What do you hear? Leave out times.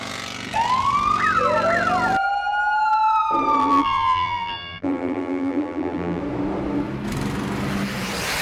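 An emergency-vehicle siren wails.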